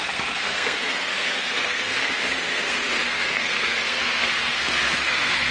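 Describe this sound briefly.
Hornby OO gauge Class 390 Pendolino model train running along the layout's track: a steady rushing hiss.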